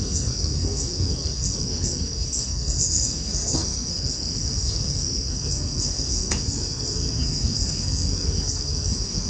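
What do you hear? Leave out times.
A steady, high-pitched insect trill, like crickets, over a faint low rumble, with a couple of faint clicks.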